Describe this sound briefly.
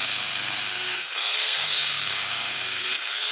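Handheld electric angle grinder with an abrasive disc grinding a steel knife blade, its motor whining steadily.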